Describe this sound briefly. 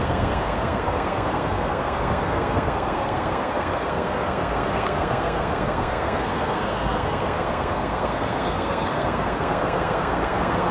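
Steady rush of wind and rain on an outdoor nest-cam microphone.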